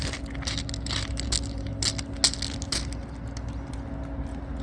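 Footsteps crunching on trackside gravel ballast, in irregular crunches, over a steady low hum.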